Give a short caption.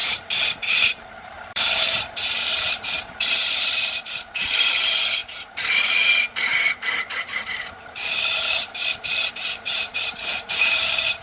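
Wood lathe spinning a cedar blank while a turning tool cuts into it: a scraping, rasping hiss of the cut.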